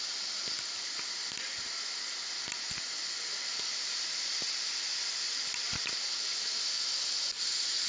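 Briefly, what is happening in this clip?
Steady rushing hiss of water running through the underground Neglinka river's brick collector.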